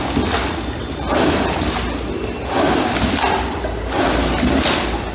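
A long-handled rug-washing paddle pushed over a soaked wool rug: repeated wet, scraping swishes as soapy water and suds are driven through the pile, about one stroke a second, with a sharp click at some of the strokes.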